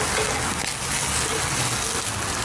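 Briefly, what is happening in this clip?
Prosciutto-wrapped pork loin sizzling over hot charcoal on a hibachi: a steady hiss with small crackles from fat dripping onto the coals.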